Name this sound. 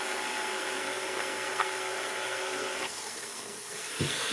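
disc drive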